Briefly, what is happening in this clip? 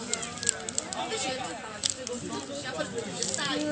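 Voices of players and people on the sideline calling out across a football pitch, in short scattered shouts.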